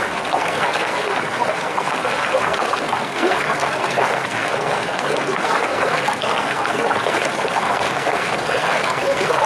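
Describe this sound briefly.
Small waterfall: water splashing and trickling in a steady, even rush full of small splashes.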